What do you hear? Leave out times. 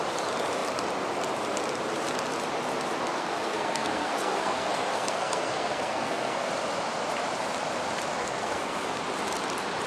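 River weir.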